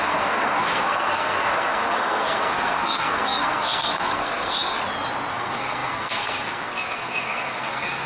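Outdoor background noise, a steady hiss that slowly fades, with a few faint, short bird chirps scattered through it.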